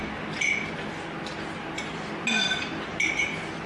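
Metal cutlery clinking against bowls while eating: about four short, sharp clinks, each with a brief ringing tone.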